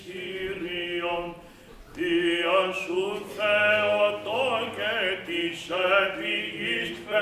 Heybeli Island, Istanbul - Vespers in the chappel of the theological school Chalki